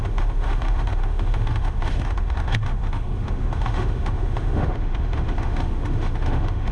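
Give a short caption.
Steady wind rush and low rumble on the microphone of a camera riding along on a bicycle, with small rattles and knocks as the tyres roll over a brick-paved path.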